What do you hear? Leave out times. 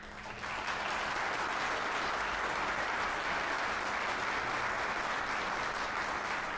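Audience applauding.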